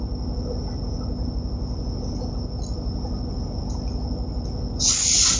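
Compressed air hissing in one short burst about four and a half seconds in, from a hand-held air blow gun on a hose, as air is put to a marine main engine starting air valve for its operational check. A steady high-pitched whine and low hum run underneath.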